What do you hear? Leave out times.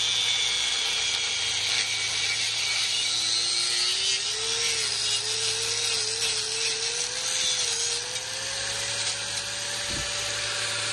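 Power tool cutting a steel hitch prong: a steady cutting hiss over a low hum.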